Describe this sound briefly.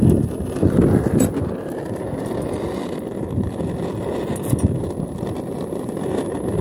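Brazing torch flame burning steadily at a copper pipe joint on an air-conditioner compressor, mixed with wind buffeting the microphone. A few short clicks break through.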